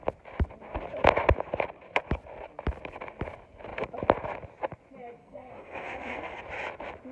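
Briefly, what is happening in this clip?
Irregular sharp knocks and taps of a phone being handled, fingers moving close over its microphone, over a murmur of voices.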